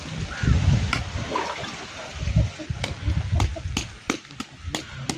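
Cooked ragi (finger-millet) dough being scooped from a pot and rolled into a ball by hand, with soft handling noise. About ten sharp, irregular clicks come in the second half.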